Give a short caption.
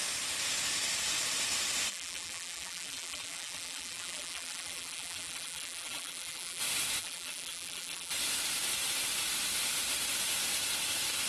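Backyard snowmaking gun spraying, a steady high hiss that holds unchanged throughout.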